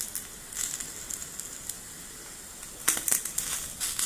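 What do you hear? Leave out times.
Small pieces of steak sizzling on a miniature charcoal grill.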